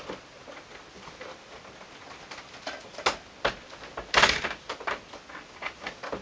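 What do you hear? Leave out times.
Irregular clicks, taps and knocks of plastic and metal parts as a window air conditioner's mounting panel is handled and fitted into the window frame.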